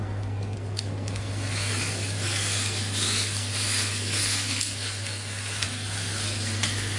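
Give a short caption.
Pull-back motors of two toy battle cars whirring.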